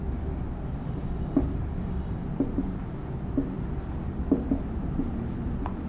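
Marker pen writing on a whiteboard: short squeaky strokes, about one a second.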